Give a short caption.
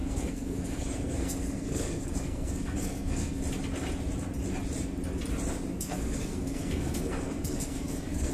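Interior ride noise of a Kyiv-12.03 articulated trolleybus under way: a steady electric hum over low road rumble, with light rattling from the body and windows.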